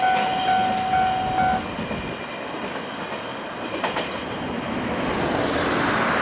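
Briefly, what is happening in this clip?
Container wagons of a freight train rumbling and clattering past on the rails.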